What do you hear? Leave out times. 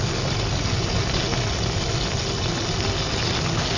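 Battered chicken pieces frying in hot oil in a pot, a steady sizzle with a faint steady hum underneath.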